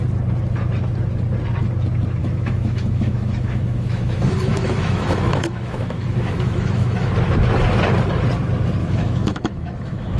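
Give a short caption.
Steady low machine hum.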